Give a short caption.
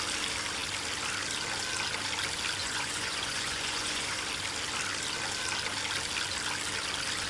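Water trickling steadily from the spouts of a three-tier polyresin stacked-stone garden fountain, falling in thin streams into the bowls below.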